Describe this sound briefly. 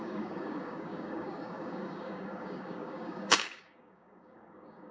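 A .22 Gamo Magnum Gen 2 break-barrel air rifle firing a single H&N 21-grain slug.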